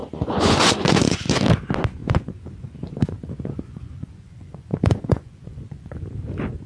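Close rustling of dry grass as a small dog noses and sniffs through it, with a burst of rustle about half a second in and several sharp separate clicks and knocks through the rest.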